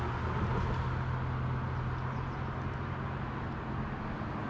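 Car driving at a steady speed: a steady low engine hum over road and tyre noise.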